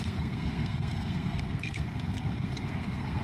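A few faint plastic clicks as parts of a Transformers Megatron toy are pressed into place during its transformation, over a steady low background rumble.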